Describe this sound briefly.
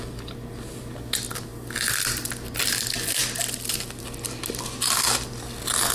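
A boy chewing spicy ramen noodles, with crackly, clicking mouth sounds that come in spells separated by quieter pauses.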